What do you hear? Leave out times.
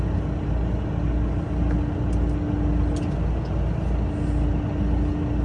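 Tractor's diesel engine running steadily, heard from inside the cab.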